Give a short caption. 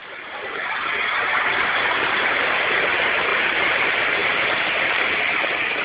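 Mountain creek water running over stones, a steady rushing noise.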